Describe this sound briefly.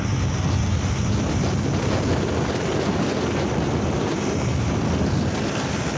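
Wind buffeting the microphone of a moving motorcycle, over the steady running of the motorcycle's engine.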